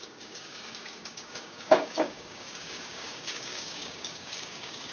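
Two sharp metallic clanks about a third of a second apart, a steel pipe being clamped in a cast-iron bench vise, with faint scuffs and rustling around them.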